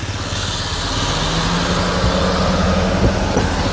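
A motor vehicle's engine running close by, steady and growing gradually louder, with a single click near the end.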